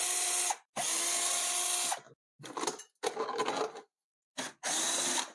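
Cordless drill-driver backing out the screws of a wheel-well splash cover, in short runs with a steady whine: two runs of about a second each at the start and a shorter one near the end. Between them come rattling handling noises as the loosened cover is pulled free.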